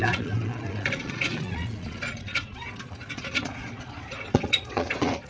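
Cauliflower florets and potatoes being rubbed and swished by hand in water in a steel bowl, with many light clinks and knocks against the metal.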